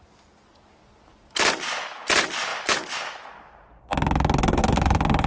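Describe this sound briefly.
PPSh-41 submachine gun firing 7.62×25mm rounds.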